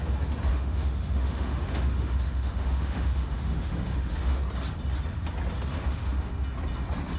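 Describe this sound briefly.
Freight train passing close by.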